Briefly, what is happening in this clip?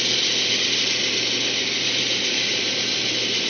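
N-scale model diesel locomotives running along the track, their motors and gears whirring and wheels clattering on the rails.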